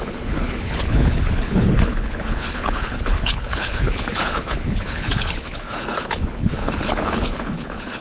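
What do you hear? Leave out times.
Mountain bike rolling fast down a dirt singletrack: knobby tyres running over dirt, leaves and roots, with many short knocks and rattles from the bike over the bumps.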